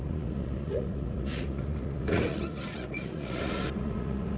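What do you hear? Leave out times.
Flatbed tow truck's engine running steadily while cars are winched and loaded.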